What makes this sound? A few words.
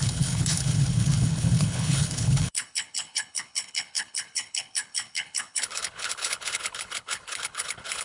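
typewriter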